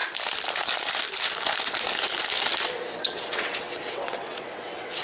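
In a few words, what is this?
card pack wrapper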